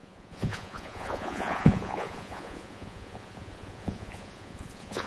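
Canoe being paddled: a wooden paddle dipping and pulling through the water with small splashes and drips, and a few knocks against the canoe, the loudest a thump about two seconds in.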